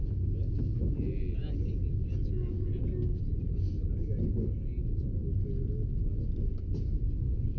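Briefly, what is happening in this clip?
Eiffel Tower lift cabin climbing the tower: a steady low rumble.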